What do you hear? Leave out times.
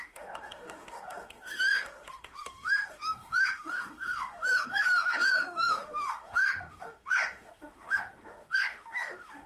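A litter of 18-day-old puppies whining and yelping: many short, high-pitched squeals overlapping and repeating throughout.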